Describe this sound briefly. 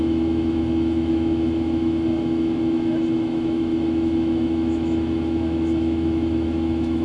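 Steady cabin drone of a Boeing 737's jet engines in the climb, heard from a window seat over the wing.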